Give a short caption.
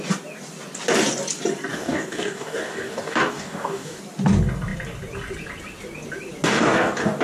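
Wet raw half chickens being handled and laid down on paper towels on a wooden cutting board: moist rustling and a few sudden knocks.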